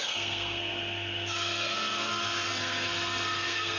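A Bosch plunge track saw cutting hardwood briefly at the start, with a falling whine. Then a table saw runs steadily, its motor and blade giving a constant hum.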